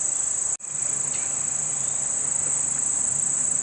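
Steady high-pitched drone of insects, cricket-like, with a momentary dropout a little under a second in.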